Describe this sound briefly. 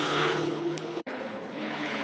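Single-seater hill-climb race cars driving hard through a bend, their engines revving high and dropping again and again as they accelerate and shift gear. The sound breaks off abruptly a few times as one car's run gives way to the next.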